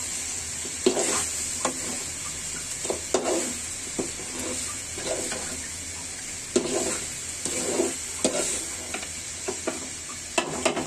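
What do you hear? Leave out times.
Metal spatula scraping and stirring chicken and potato curry in a metal pan.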